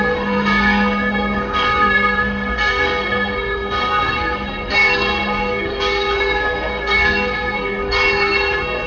Aarau, Kirchplatz, Preperation for Party, Schweiz - Kirchplatz Festvorbereitung
Kirchplatz, the day before the Maienmzug in Aarau. Different bells, quite long, preperations, laughter.
Aarau, Switzerland, 30 June 2016